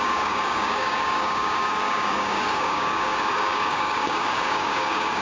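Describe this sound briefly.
Organic manure fertilizer granulator running under its electric motor drive, a constant machine whirr with a steady whine held at one pitch.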